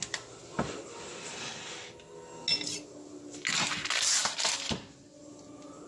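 Plastic hot dog package set down and handled on a wooden cutting board: a few sharp knocks near the start and about half a second in, then a loud stretch of plastic crinkling about three and a half seconds in.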